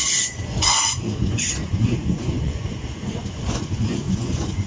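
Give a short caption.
Eight-car Class 450 Desiro electric multiple unit pulling out past the platform, a steady low rumble of wheels on the rails.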